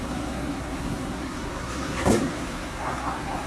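A dog barking once from outside, short and sharp about two seconds in, with faint neighbours' voices near the end, over a steady low hum.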